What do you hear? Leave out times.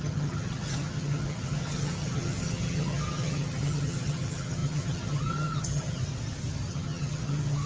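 Steady low wind rumble on the microphone, with four short high calls that each rise and fall.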